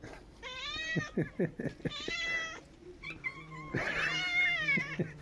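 Domestic cats meowing for food while waiting to be fed: about four drawn-out meows, the loudest about four seconds in.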